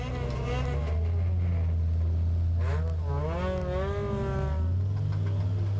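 Audi race car's engine running hard, heard from inside the stripped cabin. Its low drone steps up in pitch about four and a half seconds in. Wavering, gliding higher tones sound over it near the start and again in the middle.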